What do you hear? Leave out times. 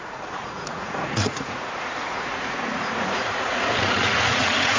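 OO gauge model train running round the layout.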